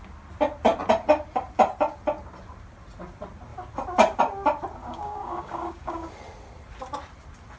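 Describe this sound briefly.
Chicken clucking in short bursts.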